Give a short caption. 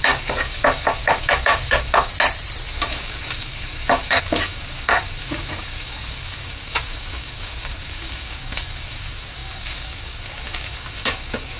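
Eggs frying in a pan with a faint sizzle, while a steel spatula scrapes and taps against the pan as it breaks up and stirs them.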